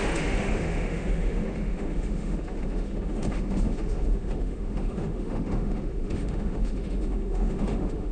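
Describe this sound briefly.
Vehicle driving along a road: a steady low rumble with road noise.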